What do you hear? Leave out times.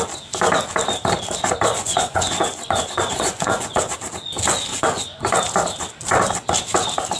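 Stone pestle grinding garlic, coriander seeds and salt into a paste in a stone mortar (cobek and ulekan): continuous scraping strokes broken by irregular sharp knocks of stone on stone.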